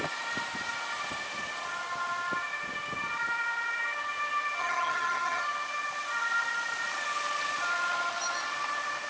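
Dutch ambulance's two-tone siren, alternating steadily between a high and a low note: the warning of an ambulance on an urgent (A1) run.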